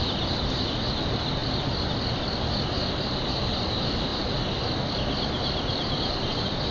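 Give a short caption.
Insects chirping steadily at night.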